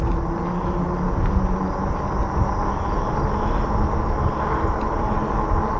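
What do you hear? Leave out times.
A RadRover 5 fat-tire electric bike riding along a paved trail.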